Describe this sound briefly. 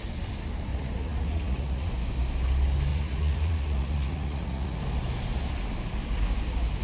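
Street traffic: cars driving past one after another on a wet road, their tyres hissing, over a steady low rumble.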